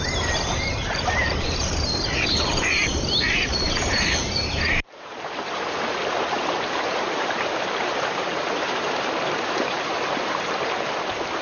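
Chirping animal calls over a high insect-like trill and a low rumble, cut off abruptly about five seconds in by the steady rush of water over river rapids.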